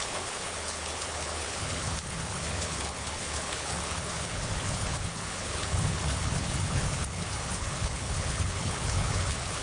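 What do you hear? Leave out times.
Steady rain falling on a wet road and roofs, a dense even hiss with a few scattered ticks.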